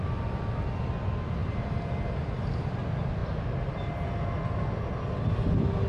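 Steady low rumble of road traffic, motor scooters and cars, crossing the tracks, mixed with the running of a diesel locomotive.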